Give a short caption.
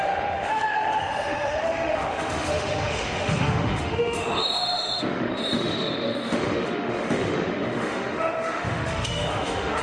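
Handball match in an echoing sports hall: a handball bouncing on the court floor and indistinct shouts of players.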